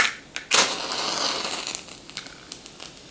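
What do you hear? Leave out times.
Small clicks and scrapes of a matchbox and match being handled.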